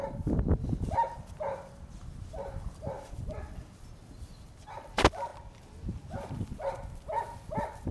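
Puppy yapping in a run of short, high yips, about two a second. A loud rustling burst at the start and one sharp click about halfway through.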